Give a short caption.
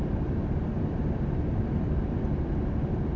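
Steady low rumble of a car driving at expressway speed, heard inside the cabin: tyre and road noise on smooth asphalt with the engine beneath.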